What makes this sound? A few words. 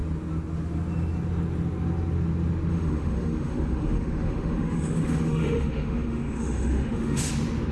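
bus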